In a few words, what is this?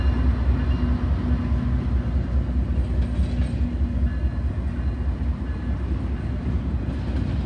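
freight train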